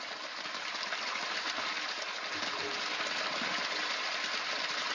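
Water pouring steadily from a drain pipe outlet and splashing onto the wet floor of a storm sewer catch basin, the discharge from a newly unclogged sump pump and downspout drain line.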